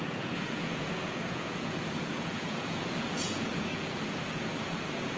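Steady, even rushing background noise, with a faint brief click about three seconds in.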